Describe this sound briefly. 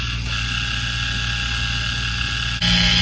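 A K'nex car's small electric motor and plastic gears whirring steadily.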